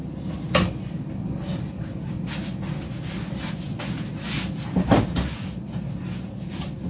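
Kitchen utensils handled and set down on the counter: a sharp knock just under a second in and two or three knocks about five seconds in, with light rustling between, over a steady low hum.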